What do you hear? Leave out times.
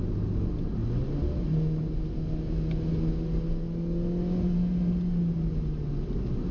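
Alfa Romeo 4C's turbocharged four-cylinder engine running under way, its note rising and falling several times with the revs, over a steady rush of road noise.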